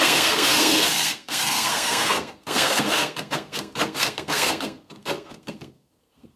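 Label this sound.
drill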